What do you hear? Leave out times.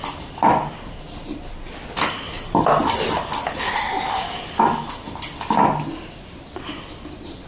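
A dog's short whimpers and yips, repeated irregularly, with light clicks of a steel tumbler and knife on a wooden board.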